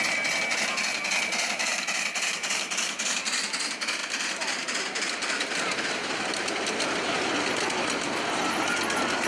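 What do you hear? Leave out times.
Miniature ride-on train, a model steam locomotive hauling passenger cars, running on its small-gauge track.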